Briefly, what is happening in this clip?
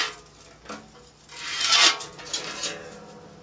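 Metal scraping on rusty tin plate as a line is scribed along a steel rule held to a square.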